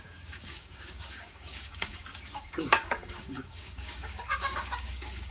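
Chickens clucking off and on in the background, the loudest call about three seconds in, with a few small clicks.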